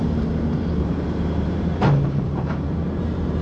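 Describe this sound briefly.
Volvo excavator's diesel engine running steadily under work, its note shifting now and then, with scattered sharp knocks and clanks from the machine as it digs out trees.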